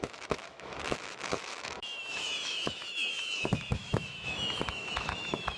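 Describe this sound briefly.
Fireworks display.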